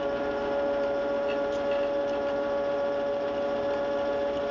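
Rapid power traverse of a Blanchard 22K-42 rotary surface grinder raising the grinding head: a steady, loud mechanical whine at one pitch with overtones, from the motor and gearing driving the head up.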